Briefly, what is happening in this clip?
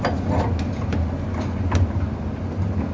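A steady low machinery hum, with scattered metallic clicks and knocks as the cooling water pump assembly is handled and fitted back onto the lifeboat engine.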